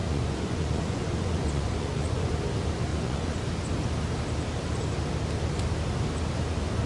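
Steady outdoor background noise, a low rumble with a faint hiss, with no distinct event.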